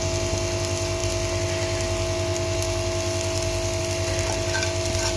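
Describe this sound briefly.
Egg-topped crepe frying gently in a nonstick pan over low heat: a faint, steady sizzle, with a few soft ticks.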